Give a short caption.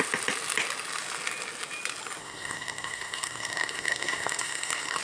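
A wooden spoon knocking against a camp cook pot.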